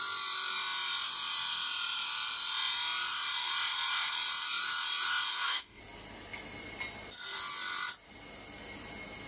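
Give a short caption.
A rusty steel piece is ground against the spinning sandpaper disc of a homemade disc sander driven by a washing-machine motor, throwing sparks. It makes a loud, high, rasping hiss in three passes.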